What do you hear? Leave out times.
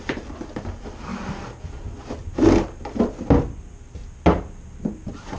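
Long cardboard boxes handled and shaken, with coil-over shock absorbers set down on a wooden workbench in a few sharp knocks.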